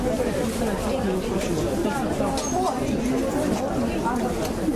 bratislava, market at zilinska street - market atmosphere VIII
9 October 2010, ~11:00